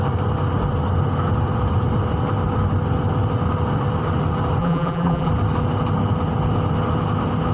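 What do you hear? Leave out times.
Steady rumble and travel noise inside a moving vehicle.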